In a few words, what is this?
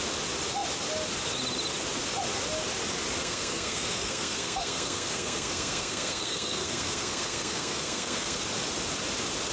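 cuckoo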